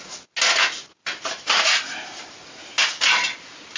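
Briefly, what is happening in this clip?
A run of short clicks and knocks from hand tools being handled on a tiled floor.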